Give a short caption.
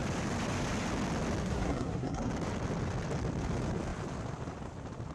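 Heavy wind noise buffeting a microphone on the outside of a Mazda Miata's door at speed, with the car's four-cylinder engine and tyres underneath.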